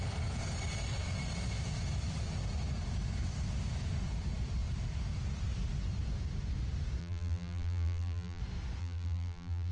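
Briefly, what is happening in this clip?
Boeing C-17 Globemaster's four Pratt & Whitney F117 turbofan engines spooling up.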